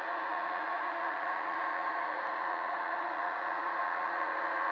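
Model railway train running on the layout: a steady whir of motor and wheels on the track, with a constant hum in it.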